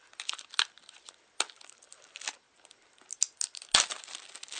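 Plastic shrink-wrap being torn and peeled off a CD case, crinkling and crackling irregularly, the loudest crackle about four seconds in.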